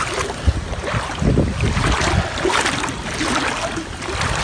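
Flood water sloshing and splashing around legs wading through a flooded street, in uneven surges.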